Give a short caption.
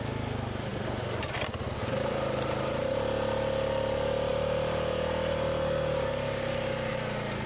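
Honda Rubicon 520 ATV's single-cylinder engine running as the quad is ridden along a dirt track, its pitch rising and falling with the throttle.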